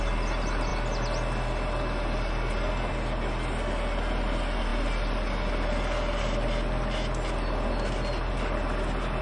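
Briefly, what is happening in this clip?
Small boat's motor running at a steady speed, a constant low drone with a steady tone over it.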